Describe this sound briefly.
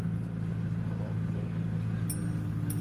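Car engine and road noise heard from inside the cabin while driving, a steady low drone.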